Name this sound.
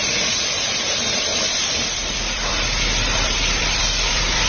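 pressure washer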